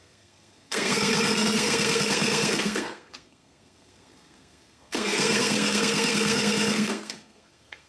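Honda Spree 50cc two-stroke scooter engine, with a compression gauge fitted in place of the spark plug, spun over by its electric starter in two bursts of about two seconds each. Each burst has a rapid, even beat. The cranking is a compression test that reads only about 30 psi: low compression.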